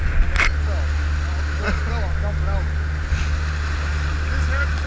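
Two sharp knocks on the boat, one right at the start and one about half a second in, over a steady low hum, with faint voices after.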